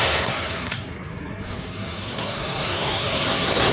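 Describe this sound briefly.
Bundled safety matches flaring up as the fire spreads through them: a steady hiss of igniting match heads with a few sharp crackles.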